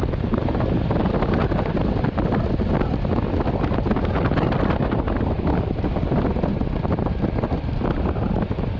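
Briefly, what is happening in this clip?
Loud, steady wind rushing over the microphone of a moving motorcycle, a low rumbling haze with no clear engine note standing out.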